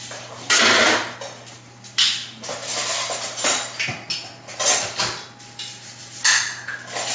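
Kitchen handling noises: a string of short clattering, rustling sounds, the loudest about half a second in, over a steady low hum.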